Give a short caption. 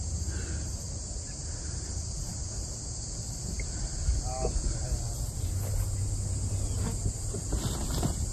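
Steady high-pitched chorus of insects, unbroken throughout, over a low rumble.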